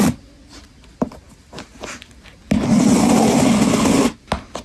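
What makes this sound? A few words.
shoelace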